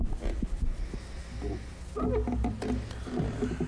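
Handling noise from a lectern gooseneck microphone being adjusted: a few dull thumps at the start, then scattered knocks and rubbing, over a steady low electrical hum from the sound system.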